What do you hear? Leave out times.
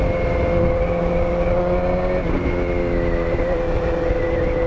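BMW S1000RR's inline-four engine accelerating hard.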